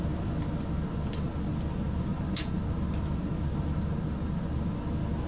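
Steady low hum of a laboratory fume hood's ventilation fan running, with two faint light clicks from handling the sample tube and forceps.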